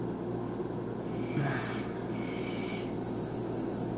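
Steady background hum with a few low droning tones. A short faint hiss comes about one and a half seconds in, and a fainter high hiss follows about a second later.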